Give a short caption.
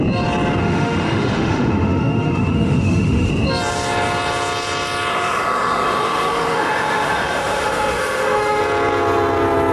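Diesel locomotive air horn sounding as a GE Dash 9-40CW approaches: a few short sounds.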